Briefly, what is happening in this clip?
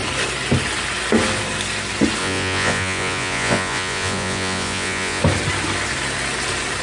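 Seasoned chicken pieces searing in hot oil in a stainless steel pan, sizzling steadily as they brown, while a wooden spatula stirs and turns them. A few sharp clicks stand out above the sizzle.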